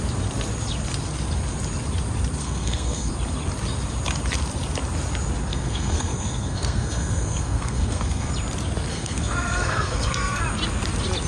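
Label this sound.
cat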